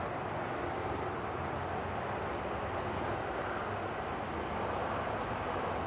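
Boeing 737 jet engines at takeoff thrust, a loud steady roar as the airliner accelerates down the runway.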